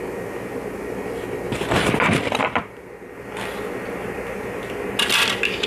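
Tableware being handled: two short bouts of crackling and clicking, the louder about two seconds in as a small dish is set down and a lighter one near the end as a plastic yoghurt cup is picked up.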